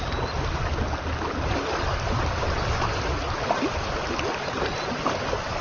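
Small waves lapping at a lakeshore: a steady wash of water noise, with a few faint ticks.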